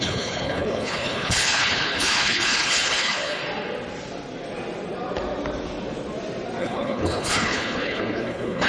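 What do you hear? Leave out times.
Sharp thuds and bangs echoing in a large hall, about nine of them at uneven gaps.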